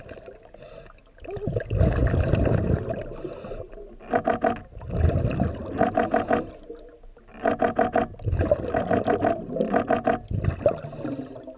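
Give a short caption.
Scuba diver's regulator breathing heard underwater.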